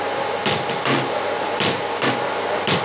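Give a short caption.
Light clicks and taps, about ten in all at irregular spacing, as fingertips press small thermal pads down onto the power-delivery components of a GTX 780 graphics card's circuit board.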